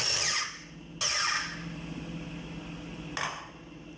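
Electric food chopper pulsed in two short bursts of motor whirring, about half a second each, coarsely chopping whole grapes so that pieces remain. A single sharp click comes near the end.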